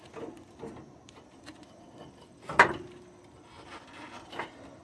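Light clunks and rubbing of metal parts as a front CV axle is worked into the steering knuckle and lower control arm, with one sharper knock a little before the middle that rings briefly and a smaller knock later.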